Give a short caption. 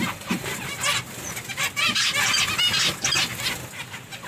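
A flock of captive zebra finches calling.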